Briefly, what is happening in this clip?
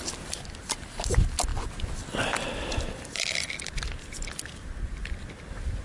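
Close handling sounds of an ice angler at his hole: rustling of a waterproof suit, many small clicks and crunches of tackle and crusty ice, and two low thumps as he shifts his weight on the ice.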